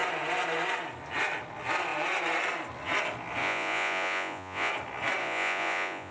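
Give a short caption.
1925 Ford Model T's four-cylinder engine being turned over by its electric starter, a steady whir that swells and dips in an uneven rhythm. The engine cranks but does not fire, because no fuel is reaching it yet.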